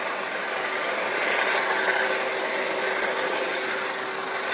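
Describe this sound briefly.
Storm ambience.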